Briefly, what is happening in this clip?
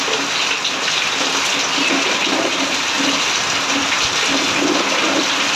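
Heavy rain falling and water pouring off a roof edge onto wet concrete: a steady rushing splash.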